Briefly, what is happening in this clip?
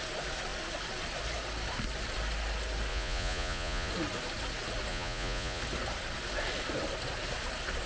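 Water running steadily, cascading over rocks into a pool.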